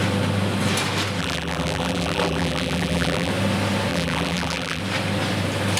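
Corn flour and grits packing line running: automatic bagging machines and a belt conveyor giving a steady electric machine hum, with a few brief clicks, the sharpest about five and a half seconds in.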